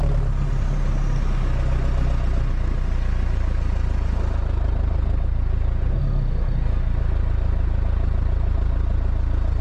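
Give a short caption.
New Holland T5050 tractor's diesel engine running as the tractor drives along, heard from beside the exhaust stack.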